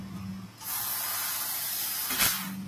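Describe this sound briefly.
Fiber laser tube-cutting machine's assist gas hissing in two long bursts.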